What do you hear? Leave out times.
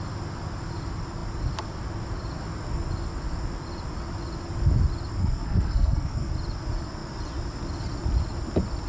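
Insects calling steadily.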